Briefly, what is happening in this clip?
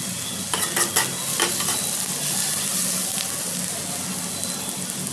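Chopped onions sizzling steadily in hot oil in a metal kadhai.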